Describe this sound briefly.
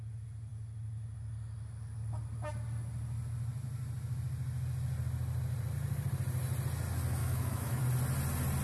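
Several train horn toots from approaching locomotives.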